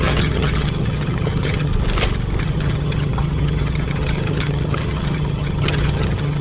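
Small motor scooter engine running steadily while it is ridden over a rough dirt and gravel road, with scattered knocks and rattles from the stones and bumps.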